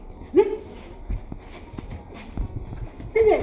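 A woman's short shouted cries as she struggles against being dragged, one about half a second in and another near the end, with scuffling footsteps on paving between them.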